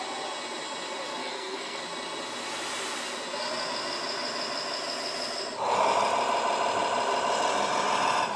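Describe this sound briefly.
Scale RC trucks' sound modules playing diesel engine noise through small onboard speakers, the engine note wavering up and down as the trucks work.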